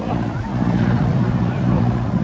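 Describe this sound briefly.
Hire motor cruisers' inboard engines running slowly, a steady low hum.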